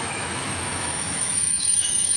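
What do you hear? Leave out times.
Freight train of container and tank wagons rolling past at close range.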